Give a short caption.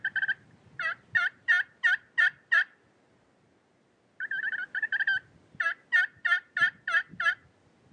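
Turkey yelping.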